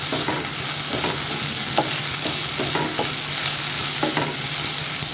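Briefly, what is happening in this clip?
Onions and ginger-garlic paste sizzling steadily in hot oil in a nonstick pan, stirred with a wooden spatula that scrapes and taps against the pan now and then.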